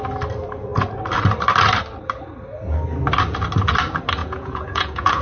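Clicking and rattling of a clear plastic packaging tray as a milk frother's stainless whisk and USB charging cable are handled and fitted into it. The clicks come in several quick clusters.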